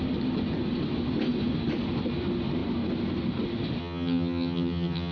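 Bangladesh Railway passenger coaches rolling past close by. The wheels give a steady rumble on the rails, with a few faint clicks from rail joints and a steady hum underneath.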